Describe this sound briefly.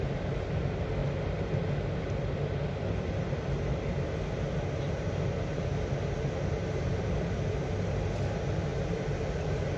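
Freight train hauled by two electric locomotives rolling slowly past, a steady rumble.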